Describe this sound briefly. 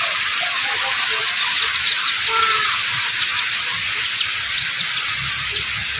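Steady rain hiss with scattered short peeps and calls from young chicks.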